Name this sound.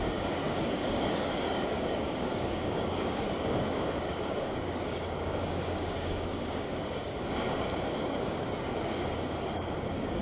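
ocean surf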